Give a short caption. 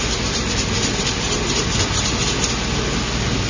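Vegetable seasoning shaken from a spice shaker over food in a frying pan.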